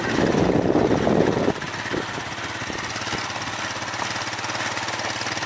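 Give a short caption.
Motorcycle engine running steadily while riding along a dirt road, heard from the pillion seat, with a few louder surges of noise along the way.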